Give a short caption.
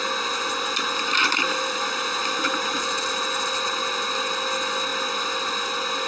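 Scattered short clicks and knocks of metal and plastic engine parts being handled and fitted by hand in an engine bay, over a steady faint hum and hiss.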